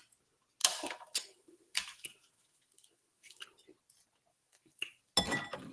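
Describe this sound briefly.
Mussel shells and shrimp clicking and clinking against a glass dish as they are picked through by hand, in scattered short clicks.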